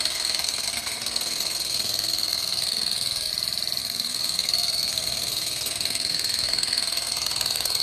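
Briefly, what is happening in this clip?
Jackhammer pounding and breaking up rocky ground, running steadily with a couple of brief pauses.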